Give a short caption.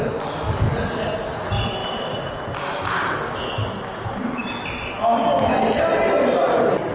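Table tennis rally.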